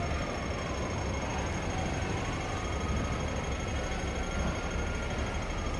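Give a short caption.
Emergency vehicle siren.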